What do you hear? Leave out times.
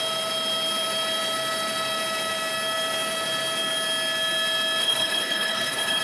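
A steady, loud engine drone with a constant whine riding on top, holding the same pitch throughout with no change in speed.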